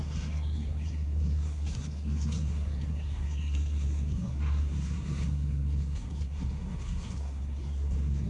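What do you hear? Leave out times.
A steady low rumble throughout, with fabric rustling and light clicks as a cloth sleeve is handled and unwrapped from a fishing rod; a few faint bird chirps above.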